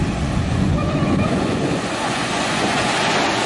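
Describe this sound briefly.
Heavy ocean surf breaking against a lava rock ledge, with wind on the microphone.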